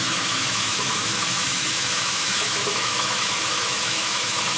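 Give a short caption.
Kitchen mixer tap turned on, water running steadily into a stainless steel sink and splashing over a hand held in the stream.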